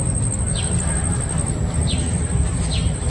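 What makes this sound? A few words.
bird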